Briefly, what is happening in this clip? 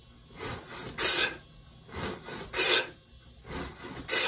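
Sharp hissing breaths in time with two-handed kettlebell swings.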